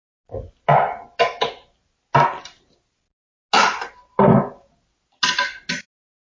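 A quarter-inch-drive torque wrench and its socket clicking and clacking on the bolts of an aluminum propeller hub as they are torqued, with the metal wrench knocked down against the bench. About nine short, sharp knocks, unevenly spaced; the loudest comes about four and a half seconds in.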